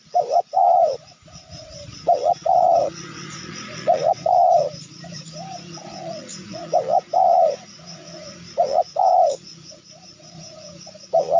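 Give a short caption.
Spotted dove cooing.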